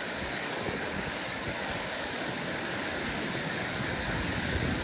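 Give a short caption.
Caspian Sea surf breaking and washing up a flat sandy beach in a continuous wash.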